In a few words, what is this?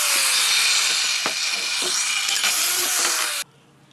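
circular saw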